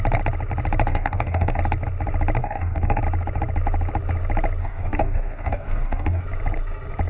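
Steady low mechanical running noise with a fast, dense rattling clatter over it, unchanging throughout.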